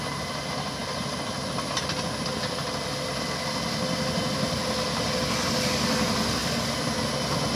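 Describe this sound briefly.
Pumpkin-harvesting machinery running.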